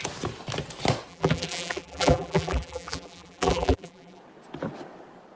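Handling of a ring binder on a kitchen counter: small knocks and clicks with paper rustling, sharpest about a second, two seconds and three and a half seconds in. It then drops off suddenly to a few faint taps.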